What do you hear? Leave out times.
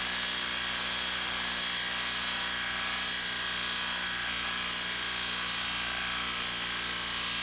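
DeWalt DCF890 20V MAX XR cordless impact wrench hammering continuously and evenly, driving a 6-inch lag screw into wood through a quarter-inch hex anvil and extension. The tool is working hard against the long lag.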